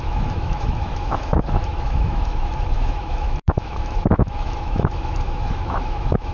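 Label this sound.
wind noise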